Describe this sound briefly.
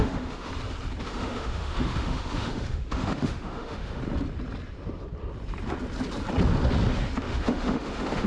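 Mountain bike descending a steep trail: continuous rush of wind on the action camera's microphone and rough rumbling of the tyres over leaf-covered dirt.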